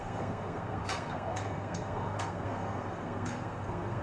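Metal spoons and forks clinking and scraping on ceramic dinner plates as people eat: about five light, separate clinks over a steady background hum.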